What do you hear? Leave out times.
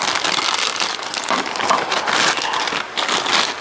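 Thin clear plastic parts bag crinkling and crackling in irregular bursts as it is handled and opened and a plastic model car body is pulled out.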